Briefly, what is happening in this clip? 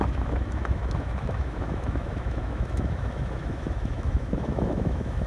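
Wind buffeting a phone's microphone held at the open window of a moving car, over the car's steady low road rumble.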